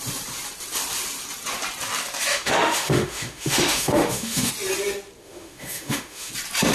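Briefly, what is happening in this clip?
Plastic wrap crinkling and cardboard rustling and scraping as a boxed electric teppanyaki grill is handled and pulled out of its packaging, with a few knocks of the grill against the box and table.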